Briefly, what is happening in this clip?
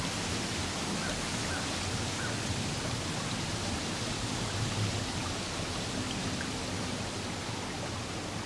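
Steady outdoor ambience: an even, unbroken hiss with a few faint short chirps now and then.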